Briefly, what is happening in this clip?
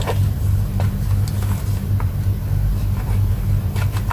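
Scattered light taps and clicks of hands handling a smartphone on a cardboard box and touching a laptop.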